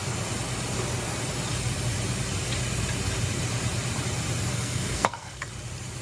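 A metal ladle scooping and pouring broth over bread in a stainless steel pot, over a steady kitchen hiss with a low hum. About four and a half seconds in there is one sharp metal clink, after which the hiss drops.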